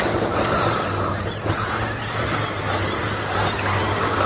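Radio-controlled stadium trucks racing on a dirt track, heard faintly: thin rising and falling motor whines over a low steady hum.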